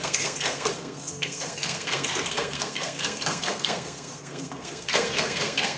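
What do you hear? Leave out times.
Wire balloon whisk beaten fast around a stainless steel bowl, a rapid, even rattle of metal clicking and scraping against metal as it whisks a yellow egg mixture. This is the whitening stage of whisking the eggs, beaten until pale.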